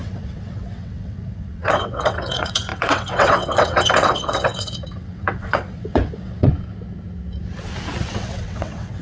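A plastic ball rattling and clattering in a Catit play-circuit track as a cat paws at it: a dense run of clicks for about three seconds, then a few single taps, and a soft rustle near the end.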